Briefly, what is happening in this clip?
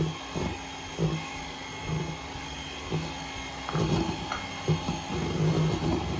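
Frigidaire electric hand mixer running, its beaters whisking melted butter into cake batter in a steel bowl.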